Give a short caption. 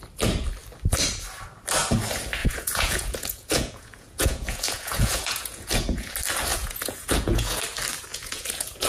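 Thick glossy slime squeezed and kneaded by hand, giving a steady irregular run of wet squishes and sharp clicking pops.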